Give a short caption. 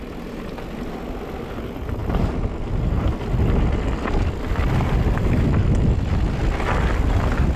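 Mountain bike being ridden along a rough dirt forest trail: tyre roar and bike rattle over the ground.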